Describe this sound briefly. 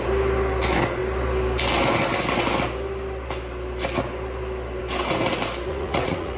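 An engine-driven 800-amp welder running steadily.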